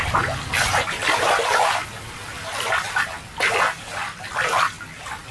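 Shallow water sloshing and splashing in irregular surges.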